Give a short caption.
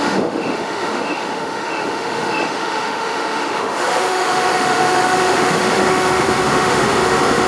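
Kubota DC-105X combine harvester's diesel engine running steadily while it unloads threshed rice through its unloading auger.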